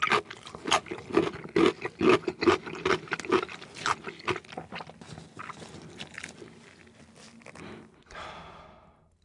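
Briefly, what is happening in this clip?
Close-up crunching and chewing of crisp glazed fried chicken, Kyochon Honey Combo.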